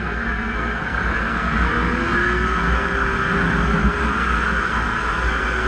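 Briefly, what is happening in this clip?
Snowmobile running along a trail at speed, its engine and track noise loud and steady.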